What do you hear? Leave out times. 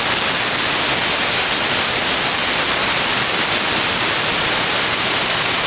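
Steady radio static: the loud, even hiss of an AM aircraft-band receiver with no signal on the channel, heard as open-squelch dead air between air traffic control transmissions. The hiss swells up just as it begins, right after a transmission ends.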